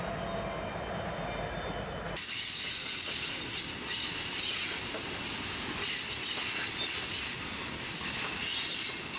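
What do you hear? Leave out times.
Diesel freight locomotives rolling slowly past: a deep engine rumble under a steady high-pitched squeal of wheel flanges.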